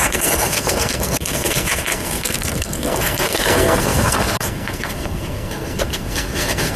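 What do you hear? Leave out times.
Single-edge razor blade scraping and shaving cured low-expansion spray foam flush with a wooden hollow core door surface, in irregular strokes.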